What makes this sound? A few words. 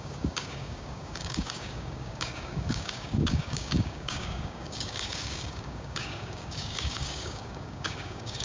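airsoft gun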